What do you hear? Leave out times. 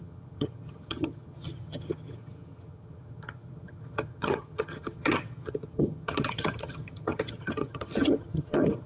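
Hands handling trading-card packaging on a tabletop, a cardboard box and the metal tin inside it.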